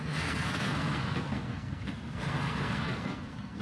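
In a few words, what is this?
freight train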